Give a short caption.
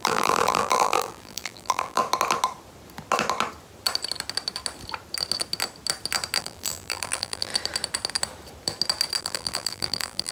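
Fingernails tapping fast on a glass jar of blue liquid with a metal screw lid, in quick runs of clicks with a short glassy ring.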